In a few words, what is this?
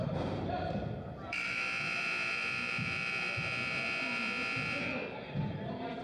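buzzer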